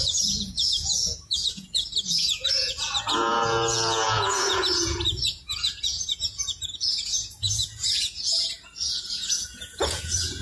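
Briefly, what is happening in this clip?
Young chicks peeping rapidly and continuously.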